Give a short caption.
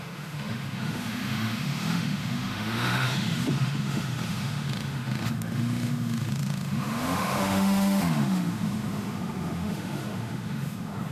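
ATV engines revving in deep mud.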